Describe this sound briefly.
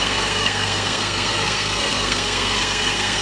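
Small engine inside a large-scale RC model tank, running steadily at idle on a test run.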